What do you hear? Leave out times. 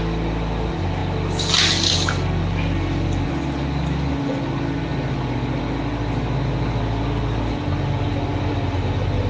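Steady low hum of room noise on an open desk microphone.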